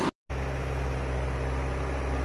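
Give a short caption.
Hürlimann XT 909 tractor's diesel engine running steadily under load while pulling a rotary harrow through stubble.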